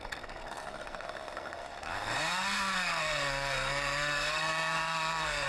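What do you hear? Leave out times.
Small top-handle chainsaw cutting through palo verde limbs.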